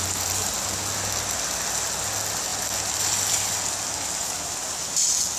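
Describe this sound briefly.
Tri-tip and other meat sizzling on an open grill over hot coals: a steady hiss of fat and juices with occasional sharp pops.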